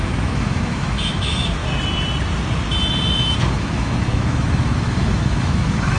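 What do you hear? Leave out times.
Steady city road traffic: motorcycles, auto-rickshaws, cars and a bus running through a roundabout.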